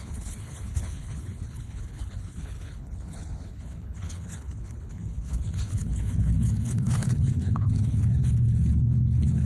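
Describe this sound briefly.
Radish leaves and stems rustling and crackling as a hand works through the foliage and pulls a radish out of the soil; the leaves sound almost like crinkling plastic.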